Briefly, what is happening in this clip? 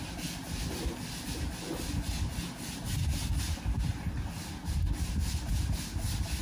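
Irregular rubbing and dull low bumps, like handling noise against a wooden table, over a faint steady hiss.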